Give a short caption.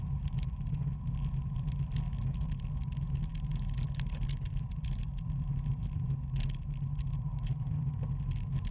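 Wind buffeting the microphone of an action camera on a moving road bicycle, a steady low rumble mixed with tyre and road noise. Scattered clicks and rattles come from the bike, and a faint steady whine runs underneath.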